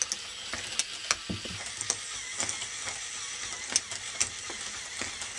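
K'nex ball machine running: a steady plastic rattle, with sharp clicks at irregular moments, roughly one a second.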